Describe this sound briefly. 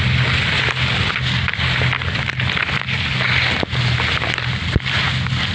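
Dry paddy stalks rustling and brushing against the microphone as someone pushes through standing rice, over the steady low drone of a combine harvester's engine working in the field.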